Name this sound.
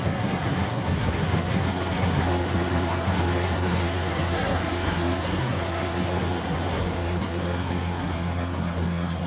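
combine harvester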